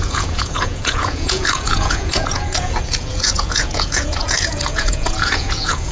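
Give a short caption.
Close-up crunching and chewing of crisp deep-fried battered frog: many sharp crackling bites with chewing in between.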